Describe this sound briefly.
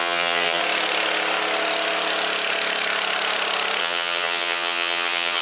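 John Deere garden tractor engine idling steadily while the tractor is hooked to the pulling sled.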